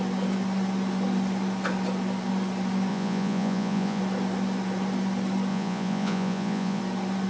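Steady hum with one strong low tone from a wire-feed welder switched on and idling, its cooling fan and transformer running. A couple of faint clicks come through, about two seconds in and again about six seconds in, as the ground clamp is set.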